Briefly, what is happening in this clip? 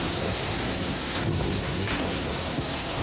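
Storm noise.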